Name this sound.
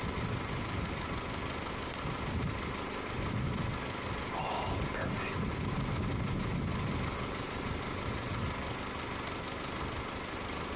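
vehicle engine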